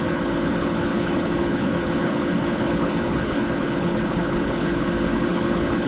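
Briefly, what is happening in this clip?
Desktop laser cutting machine running with a steady hum: several steady tones over an even hiss, unchanging throughout.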